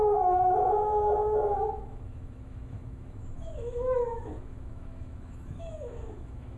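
A dog howling: one long, steady howl that dies away about two seconds in, followed by two short whines, one rising and falling around four seconds in and one falling near six seconds. The owner takes the howling for sadness.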